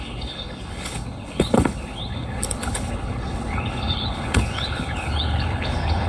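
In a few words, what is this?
wood splitting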